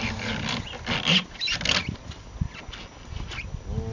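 Blue plastic calf sled pushed and scraped over frozen ground by a cow's muzzle. It makes a pitched, groaning drone at first, then two loud rasping scrapes a little over a second in and near the two-second mark.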